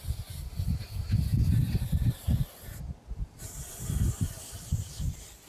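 Aerosol oven cleaner spraying in a long hiss, which stops briefly a little past halfway and then resumes. Low bumps and rumbles run underneath and are the loudest part.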